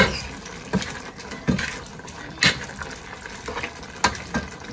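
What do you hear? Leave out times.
A plastic spoon stirring a thick mung bean stew in a stone-coated cooking pot, with about six sharp knocks of the spoon against the pot.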